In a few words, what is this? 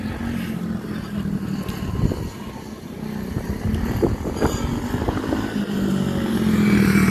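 dirt bike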